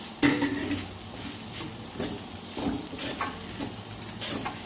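Metal spatula stirring grated coconut into mashed tapioca in a kadai, scraping against the pan in uneven strokes, over a light frying sizzle.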